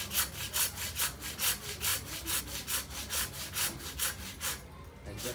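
A butcher's blade sawing back and forth through a hanging side of beef, rasping in quick, even strokes of about five a second, with a brief pause near the end.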